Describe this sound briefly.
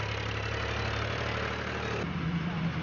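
Road vehicle engines running in foggy-road traffic, with a steady low engine hum. The sound changes abruptly several times, as between separate clips.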